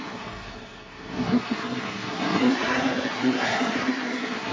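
Exhaust of a 2014 Audi A4's TFSI turbocharged four-cylinder on its stock catalytic converter, free-revved several times. Each rev rises in pitch and falls back to idle, about four blips in all.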